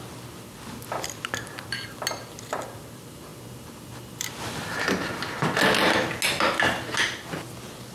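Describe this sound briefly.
Scattered metal clinks and clicks of hand tools being handled on a steel milling machine table, as a dial test indicator on its clamp-on holder is fitted in place.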